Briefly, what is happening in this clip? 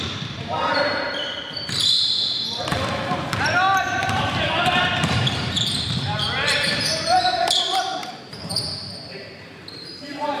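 Live indoor basketball game in an echoing gym.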